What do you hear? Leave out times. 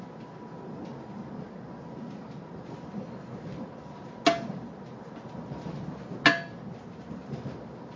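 Inside a moving S-Bahn electric train.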